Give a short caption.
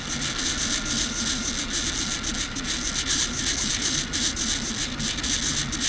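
Dense, steady crackling hiss of lake water heard through a submerged camera's waterproof housing.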